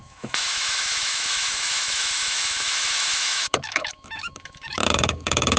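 Handheld propane torch lit with a click and burning with a steady hiss for about three seconds, heating a transmission's synchro operating sleeve, then shut off. Near the end comes a loud, rapid metallic rattle lasting about a second.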